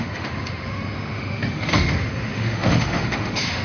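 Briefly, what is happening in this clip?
Curotto-Can garbage truck at work: the diesel engine runs under load with a hydraulic whine while the arm and plastic cart knock and bang.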